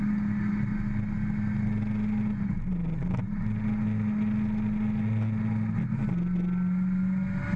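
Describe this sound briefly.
Ford Escort RS2000's four-cylinder engine running hard under load, heard from inside the cabin.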